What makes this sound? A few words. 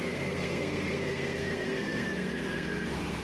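engine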